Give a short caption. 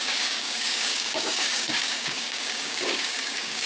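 Instant yakisoba noodle blocks and shredded green onion sizzling steadily in oil in a hot nonstick frying pan, with a few sharp clicks of a spatula against the pan.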